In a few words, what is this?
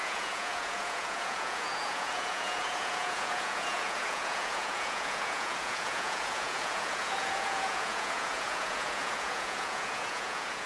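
hiss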